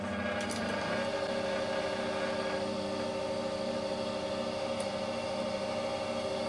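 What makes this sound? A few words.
lathe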